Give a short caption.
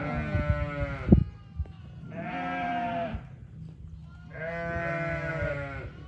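Sheep and lambs bleating.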